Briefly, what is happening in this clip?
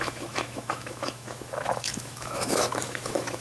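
Close-miked chewing and biting of budae-jjigae (army stew) ingredients such as ham, sausage and ramen noodles, with many small wet mouth clicks.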